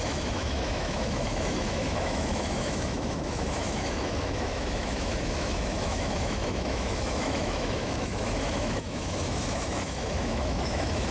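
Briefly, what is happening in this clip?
Freight cars of a Wisconsin Southern train rolling past: a steady, loud rumble of steel wheels on rail, with a few short knocks along the way.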